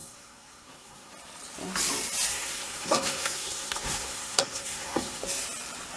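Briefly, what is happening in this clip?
Chicken pieces sizzling as they brown in oil in a stainless steel pot, with a utensil clacking and scraping against the pot as they are stirred and turned.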